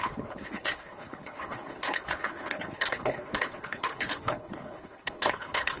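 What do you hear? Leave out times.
Many small plastic balls rolling down plastic rain-gutter chutes and around a plastic spiral track, a steady rolling rumble full of quick clicks and knocks as the balls hit each other and the track.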